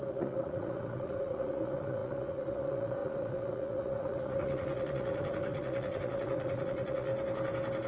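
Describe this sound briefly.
Bridgeport vertical milling machine's spindle running with a steady whine while an end mill cuts flats on the part.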